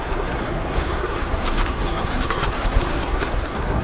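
Steady rush of a flowing creek with a low rumble of wind on the microphone. A few light clicks about halfway through as the spinning rod and reel are handled.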